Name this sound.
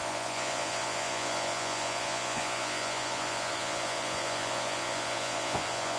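blower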